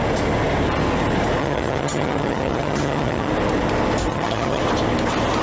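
Electric motor of a power slide-out storage tray in a motorhome's basement compartment running steadily as the tray extends, with a few faint ticks.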